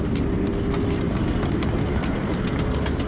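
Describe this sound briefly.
Ride-on scale freight train rolling along its narrow-gauge track: a steady low rumble of wheels on rail, with scattered irregular clicks and clacks.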